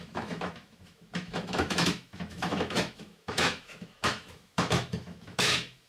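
Plastic lid of a composting toilet's mulch compartment being put on and pressed into place: a string of about eight sharp hard-plastic clacks and knocks.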